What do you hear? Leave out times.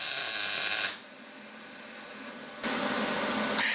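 Wire-feed welder arc running in a series of welds on steel pipe, starting and stopping sharply.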